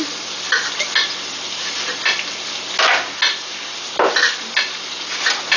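A plastic spatula stirring and knocking in a nonstick frying pan of curry shrimp, peppers and onions over a faint sizzle: a scattering of clicks, with two loud knocks about two and a half and four seconds in.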